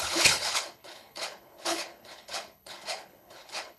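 Honda Supra Fit's electric starter turning the engine over slowly, in uneven pulses about twice a second, after a brief rush of noise at first; the engine does not catch, because the battery is too weak to crank it properly.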